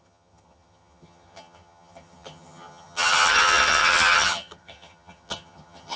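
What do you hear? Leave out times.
Cordless drill with a nut driver bit driving self-tapping screws to fix a gate latch to its post.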